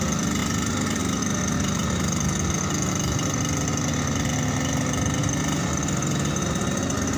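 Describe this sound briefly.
Small 52 cc two-stroke brush-cutter engine driving a motorized bicycle, running steadily under way, its pitch rising and falling a little.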